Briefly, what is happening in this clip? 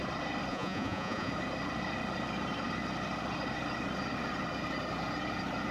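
Borewell drilling rig running steadily, its engine drone mixed with the rush of water and slurry being blown up out of the bore casing. The water gushing from the hole is the sign that the bore has struck water.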